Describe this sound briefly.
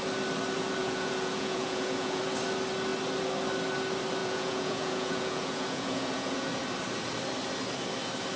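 Tong-Tai Topper TVL-8D CNC vertical lathe, powered up and running with a steady mechanical hum.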